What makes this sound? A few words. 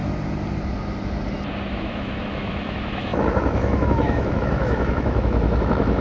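helicopter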